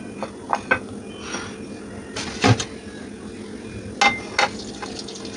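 Ceramic dishes being handled and set down: a series of short knocks and clinks, some with a brief ring, the loudest about two and a half seconds in.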